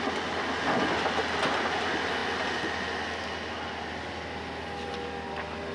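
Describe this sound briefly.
Komatsu PC55MR mini excavator's diesel engine running steadily under load, with four bursts of clattering and scraping as the steel bucket digs into and shifts a pile of broken concrete and stone rubble.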